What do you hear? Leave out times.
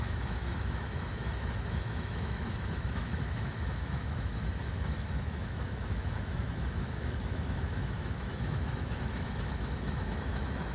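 Cars of a mixed freight train rolling past at a steady speed: a continuous low rumble of steel wheels on the rails.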